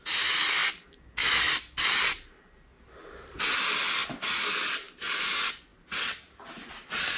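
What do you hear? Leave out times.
Aerosol spray-paint can hissing in many separate bursts with brief pauses between. It starts with a few quick spurts.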